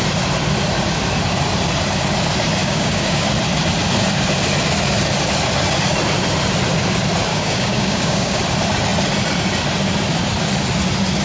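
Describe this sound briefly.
Covered hopper cars of a grain train rolling past on the mainline.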